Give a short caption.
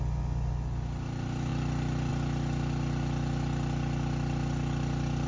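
Craftsman 6300-watt portable generator running steadily while it powers a 3-ton central air conditioner.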